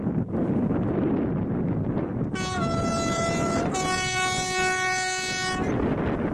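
Diesel railcar sounding its two-tone horn: a higher note for about a second and a half, then a lower, longer note, over steady wind on the microphone.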